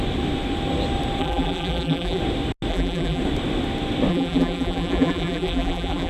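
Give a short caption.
Steady running noise inside a moving train carriage, low and even, with a faint constant tone.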